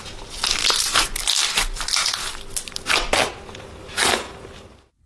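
Glossy slime being pressed and folded by hand, crackling with sharp pops of trapped air, starting about half a second in and cutting off abruptly near the end.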